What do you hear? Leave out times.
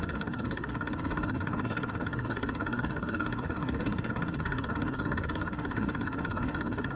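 A fishing boat's engine running steadily under way, with a fast, even pulsing beat and no change in speed.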